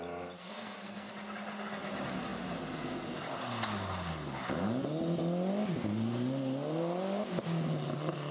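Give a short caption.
Several rally cars in turn, among them a VW Golf, a Ford Fiesta and a Mitsubishi Lancer, driven flat out past on a tarmac stage. Each engine's pitch climbs hard and drops repeatedly through gear changes and lifts, loud throughout.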